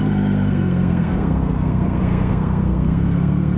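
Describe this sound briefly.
2007 Triumph Sprint ST 1050's fuel-injected three-cylinder engine running steadily at low speed in traffic.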